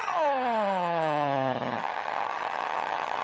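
A male TV football commentator's long, held goal shout, falling steadily in pitch over about two seconds before it cuts off, over steady stadium crowd noise.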